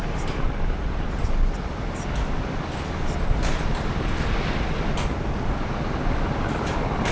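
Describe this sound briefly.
Low, steady rumble of a river cruise ship's diesel engines as the motor ship moves along, with a noisy wash above it.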